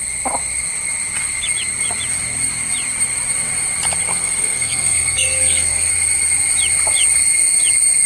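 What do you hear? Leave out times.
A brood of newly hatched chicks peeping.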